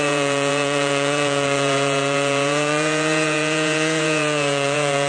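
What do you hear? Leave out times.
Husqvarna 3120 XP chainsaw's two-stroke engine running at full throttle as the chain cuts through a large oak log.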